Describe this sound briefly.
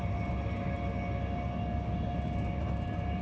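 Interior running noise of a Class 390 Pendolino electric train travelling at speed: a steady low rumble from the wheels and rails with a steady faint whine held over it.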